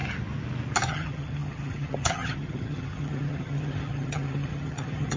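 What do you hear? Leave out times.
Metal spatula scraping and knocking against a frying pan while vegetables and meat are stir-fried.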